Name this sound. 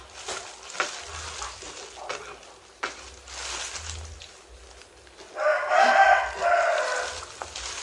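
rooster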